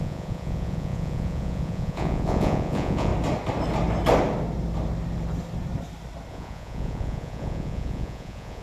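A heavy diesel engine idling steadily, with a spell of metallic clattering and rattling from about two to four and a half seconds in, peaking in one loud clank.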